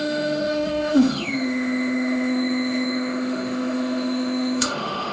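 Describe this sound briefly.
Stepper motors of a LowRider 3 CNC plasma table whining as the axes move the unlit torch through a dry run of a test program.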